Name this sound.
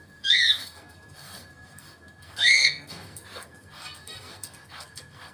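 parrot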